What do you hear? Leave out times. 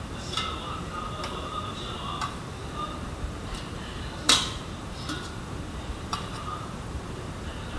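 Metal kitchen tongs clinking against a stainless steel plate and an air fryer basket as sausages are picked up and moved.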